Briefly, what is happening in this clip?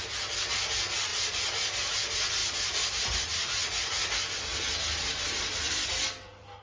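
Steel Classic Mini wing being hand-sanded with 120-grit paper on a block.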